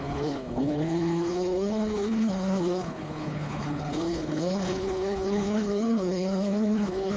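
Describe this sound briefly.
Honda CR85 two-stroke motocross bike engine at race pace, its pitch climbing and dropping back again and again as the throttle is opened and shut.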